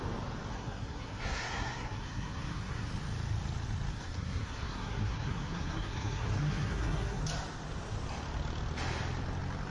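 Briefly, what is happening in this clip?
Road traffic going by on a city street: cars, motorbikes and pickup-truck taxis, with a steady low rumble and a few short knocks.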